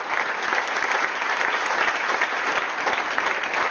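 Applause: many hands clapping steadily together.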